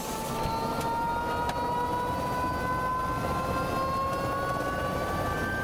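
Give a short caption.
Helicopter turbine and rotor running, heard from inside the cabin: a steady whine over rotor noise.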